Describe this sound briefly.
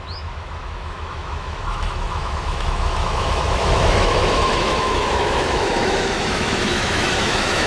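Freight train hauled by two HLD77 diesel locomotives passing with a rake of empty flat wagons.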